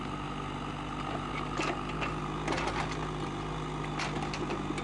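Mini excavator's engine running steadily as its bucket digs through soil and roots, with several sharp cracks and snaps of roots and old wood breaking.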